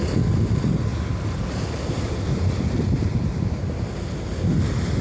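Wind buffeting the microphone over the rush of churning water in a moving boat's wake, with a steady low rumble beneath; the wind swells briefly about two seconds in and again near the end.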